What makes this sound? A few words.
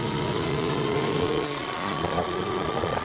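motorcycle engine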